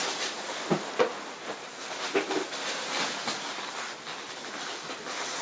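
Hands rummaging through a cardboard box of foam packing peanuts, making a steady rustle with scattered light clicks and knocks as toys are lifted out.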